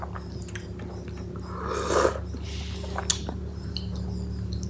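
Eating at close range: chewing with the mouth closed, and a metal spoon clicking once against a ceramic bowl a little after three seconds in, over a steady low hum.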